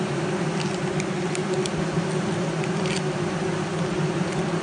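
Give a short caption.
Honeybees buzzing in a steady hum over the open top bars of a Langstroth hive, a newly installed package colony. A few faint clicks are heard among the hum.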